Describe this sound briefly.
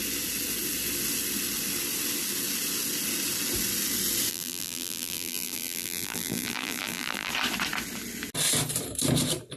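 Carbonated cola poured from a plastic bottle over ice cubes into a glass mug.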